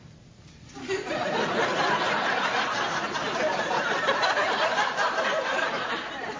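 Studio audience laughter that breaks out suddenly about half a second in and holds steady. Before it there is only a faint low hum.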